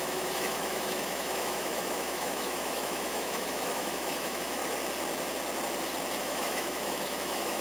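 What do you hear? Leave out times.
Engine of a lattice-boom crawler crane running steadily while it holds a narrowboat in its lifting straps.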